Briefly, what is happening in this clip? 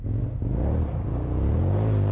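A motorcycle speeding past.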